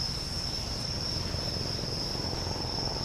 Tudor Arms Ave, Baltimore, MD, USA - Fall Chorus
Chorus of night sounds at Wyman Park with the HVAC of Johns Hopkins University in the distance.
Recorded with a Rode NT4 stereo mic into a Sound Devices MixPre 3 II.